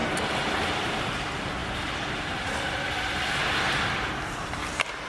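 Ice hockey play in an arena: a steady hiss and scrape of skates on the ice that swells around the middle, with a sharp knock about four and a half seconds in.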